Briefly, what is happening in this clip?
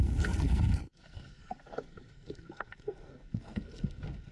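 Water sloshing and splashing under a low rumble.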